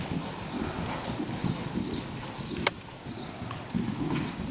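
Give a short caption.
KWPN (Dutch warmblood) gelding trotting on soft indoor arena footing: dull hoofbeats in a steady rhythm.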